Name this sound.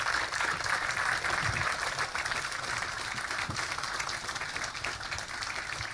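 applause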